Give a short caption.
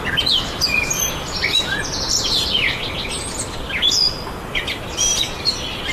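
Wild songbirds chirping and singing, many short overlapping calls, over a faint steady outdoor background hiss.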